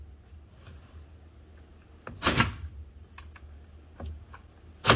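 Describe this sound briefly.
Nails being tacked into an HDO plywood feeder rim.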